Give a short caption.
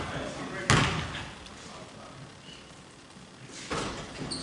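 Basketball bouncing on a hardwood gym floor in an echoing gym.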